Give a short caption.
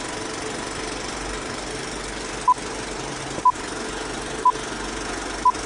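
Film projector running with a steady rattle and crackle under a countdown leader.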